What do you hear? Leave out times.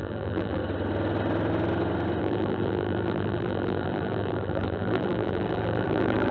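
Motorcycle engine under way.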